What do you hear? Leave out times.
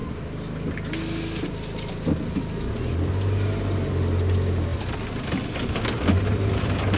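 Cabin sound of a Land Rover Discovery Sport pulling away.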